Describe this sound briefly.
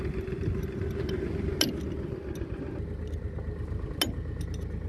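About a dozen sharp, irregularly spaced metal taps from a steel drift being struck to seat a tapered roller bearing on a tractor's front axle spindle, over a steady low engine rumble.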